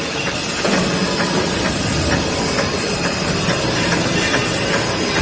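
Clay brick-making machine running, its large gears turning: a steady mechanical hiss and rattle with a light clank about once a second.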